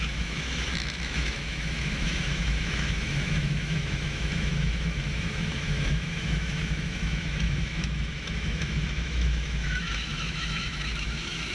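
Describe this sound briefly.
Racing kart's engine running under load through the laps, heard onboard with a heavy low rumble and a steady hiss of wind and tyre noise.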